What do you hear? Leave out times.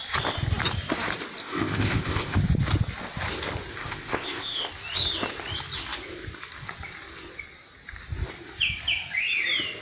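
Footsteps crunching along a leafy forest trail.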